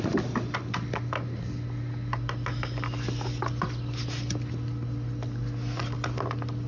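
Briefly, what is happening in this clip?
Small hard-plastic Littlest Pet Shop figures and a plastic toy car clicking and clacking as they are handled and set down on wooden deck boards.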